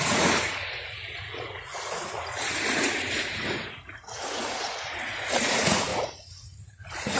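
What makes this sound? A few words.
waves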